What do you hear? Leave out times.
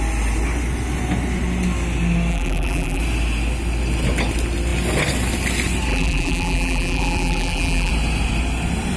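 Hydraulic excavators working: diesel engines running under load while the buckets dig.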